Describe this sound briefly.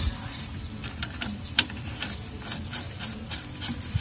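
Small metallic clicks and light handling noise as a nut is fitted by hand onto the Velvet Drive 71C transmission's output shaft.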